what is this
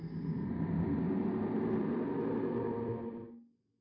Sound effects > Other
Scary Monster Jumpscare
I recorded my own voice and slowed down the pitched and edited with reverb fx made with using lexis audio editor app.
Sound-design, Monster, Growl, Creature, Scary, Robot, Fnaf, Roar, Jumpscare